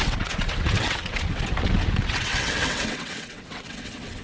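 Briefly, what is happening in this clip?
Alder wood pellets poured from a plastic bag into a perforated metal maze smoker tray.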